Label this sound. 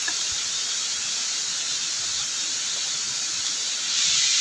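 waterfall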